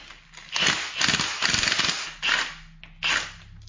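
Cordless impact wrench hammering in several bursts, the longest about a second and a half, as it turns the threaded rod of a strut spring compressor to uncompress a coil spring.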